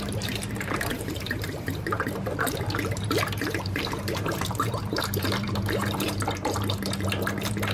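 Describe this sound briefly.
Old coolant trickling and dripping from an upturned motorcycle coolant reservoir into a plastic jug. It drains slowly because no air can get into the reservoir to replace the liquid.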